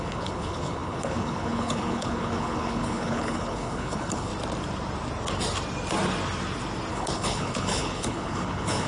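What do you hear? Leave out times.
A cardboard dishwasher-tablet carton being handled, its tuck flap pulled open and pushed shut, giving irregular sharp clicks and taps.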